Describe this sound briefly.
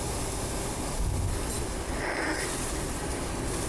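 Meat sizzling on a gas-fired yakiniku tabletop grill: a steady hiss that starts abruptly.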